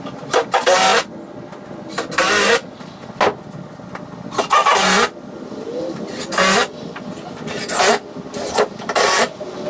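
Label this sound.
drill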